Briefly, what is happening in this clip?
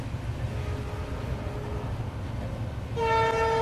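Steady low rumble of a passenger train.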